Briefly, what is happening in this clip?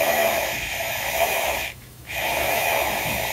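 Huachi battery-powered electric eraser's small motor whirring as its spinning eraser tip rubs pencil shading off paper, the pitch wavering up and down with the pressure.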